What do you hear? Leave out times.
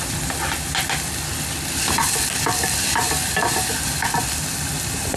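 Diced red onion and tomato going into hot oil in a pan and sizzling.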